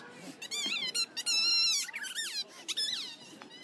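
A run of high-pitched squeaks and chirps, rising and falling in pitch, starting about half a second in and stopping about three seconds in, with a longer wavering squeal in the middle.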